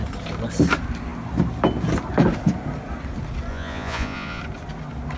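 A steady low hum, with a few sharp knocks about a half, one and a half and two seconds in.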